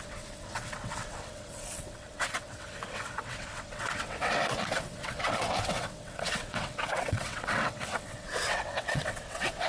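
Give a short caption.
Leather lacing cord pulled through punched slots in a leather pouch: a series of short, separate zipping rasps.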